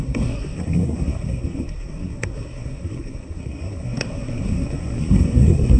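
Wind rushing over a helmet-mounted camera's microphone and low rumble of a mountain bike rolling down a dirt trail, broken by a handful of sharp clicks and rattles from the bike. The rush eases in the middle and builds again near the end as speed picks up.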